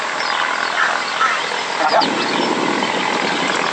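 A few short animal calls over faint outdoor background, the loudest a quick stuttering call about one and a half seconds in, with faint high bird chirps.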